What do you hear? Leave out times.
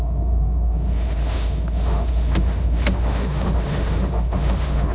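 Lada Niva 1.7i's four-cylinder petrol engine running steadily, heard as a low drone from inside the cabin, with a few sharp clicks from the interior.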